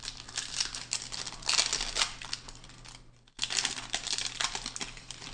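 Plastic wrapper of a 2023 Panini Mosaic football card pack being torn open and crinkled by hand, a dense crackling that swells around the middle and again after a brief break.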